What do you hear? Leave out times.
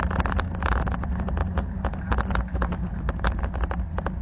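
Steady riding noise on a bicycle: a low rumble of wind on the microphone and tyres on the road, with frequent small clicks and rattles.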